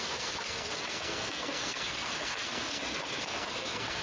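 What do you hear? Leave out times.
Freight tank-car wheels hammering over the joints of jointed rail as the train rolls past: a dense, steady clickety-clack of wheel strikes with rail rumble.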